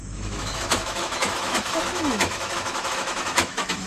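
A handful of sharp, irregular clicks and knocks, about five in all, with a short faint voice sound near the middle.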